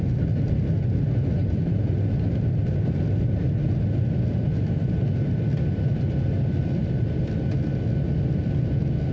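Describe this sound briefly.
Jet airliner's engines at takeoff thrust, heard inside the cabin: a loud, steady roar with a thin steady whine above it, through the takeoff roll and lift-off.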